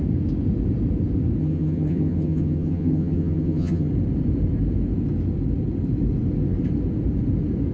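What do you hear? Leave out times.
Steady low rumble of jet airliner cabin noise, engines and airflow heard from inside the cabin on final approach to landing.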